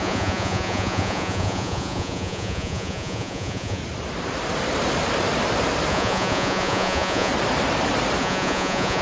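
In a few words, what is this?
waterfall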